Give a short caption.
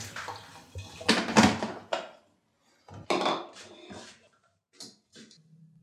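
Kitchen breakfast sounds: bowls, dishes and cutlery clattering and knocking in separate bursts.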